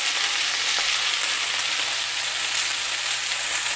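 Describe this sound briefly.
Cubes of New York strip steak searing in hot olive oil in a preheated cast iron skillet.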